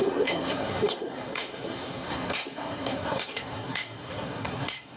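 Hand hammer striking a leaf-spring steel cleaver blank on a post anvil: about eight sharp metallic blows, spaced roughly half a second to a second apart.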